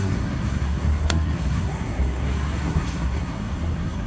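KTM 390 Duke's single-cylinder engine idling steadily, with one sharp click about a second in.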